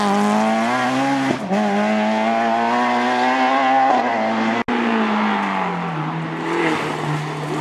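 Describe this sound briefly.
Rally car engines driven hard on a stage, revving up and dropping in pitch again and again with gear changes and lifts off the throttle.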